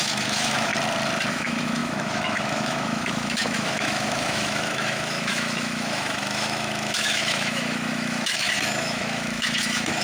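Sledgehammer blows ringing on a steel chisel held against a freshly thermite-welded rail joint, knocking off the excess weld metal: a dozen or so sharp metal strikes at uneven intervals, with a cluster in the last few seconds. A small petrol engine runs steadily underneath.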